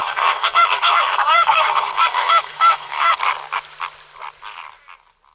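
Waterbirds giving a dense series of goose-like honking calls, several birds overlapping, which thin out and fade away near the end.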